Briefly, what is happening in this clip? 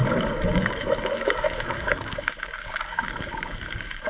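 Underwater noise.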